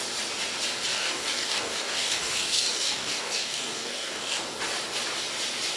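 Dog grooming dryer blowing air through its hose: a steady, loud rushing hiss, run below full power. It grows a little brighter around the middle.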